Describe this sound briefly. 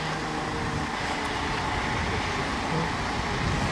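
Steady rumble of the mobile crane's diesel engine running.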